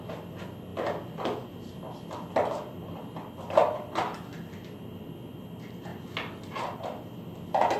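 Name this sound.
knocks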